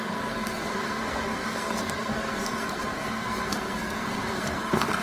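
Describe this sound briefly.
Steady hum of a Honeywell electric space heater running, with a few light clicks as the 10 mm bolts of a Lexus IS250's plastic engine undercover are turned by hand.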